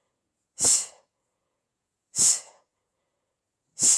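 A woman's sharp, hissing exhalations through the mouth, three of them about a second and a half apart, keeping time with the leg switches of a Pilates single leg stretch.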